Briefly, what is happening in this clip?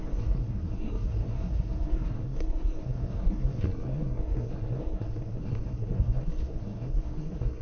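R188 subway car in motion, heard from inside the car: a loud steady rumble of wheels on rail with scattered clacks and a steady motor whine.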